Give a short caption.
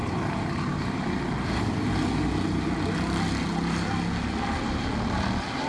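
Street stock race cars' engines running around a paved oval, their pitch rising and falling as the pack laps.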